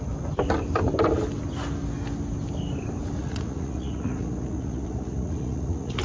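Outdoor ambience with a steady high insect drone over low background noise, and a few brief knocks and rustles about half a second in.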